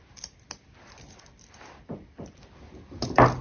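Light metallic clicks and rustling as hands handle a watch and its strap, with one loud knock about three seconds in.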